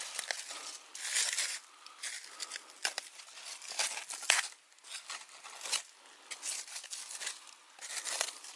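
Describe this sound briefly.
Dry leaves and loose soil crackling and rustling under a hand rummaging in a rock crevice, with scattered sharp clicks of small stones.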